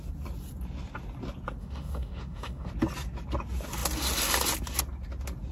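A man chewing a fried chicken nugget with his mouth closed: soft crunches and small wet mouth clicks, a little louder around four seconds in, over a low steady hum.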